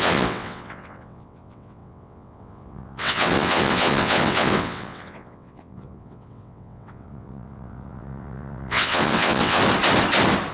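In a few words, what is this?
chain gun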